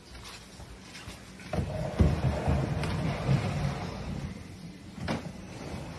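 A sliding glass patio door rolling open on its track, then a single sharp knock about a second later.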